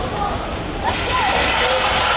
вулиця Незалежності, Костянтинівка, Донецька область, Украина - Детские игры и прохожие
Шум осенней улицы в провинциальном городе
Звук:
Zoom H2n